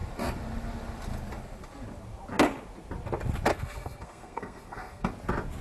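Low rumble with a sharp knock about two and a half seconds in, a second knock a second later, and a few lighter clicks near the end.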